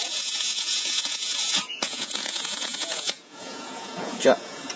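Stick-welding arc crackling and hissing as the electrode burns on a steel bar; the arc breaks off for a moment near two seconds and stops after about three seconds. A short, sharp sound follows near the end.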